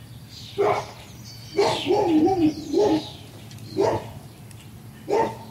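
A dog barking in short single barks about a second or so apart, with a longer run of wavering barks and yelps about one and a half seconds in.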